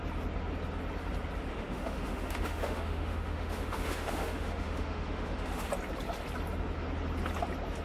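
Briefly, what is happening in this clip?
Steady rush of a fast-flowing river running over stones, with a constant low rumble beneath it.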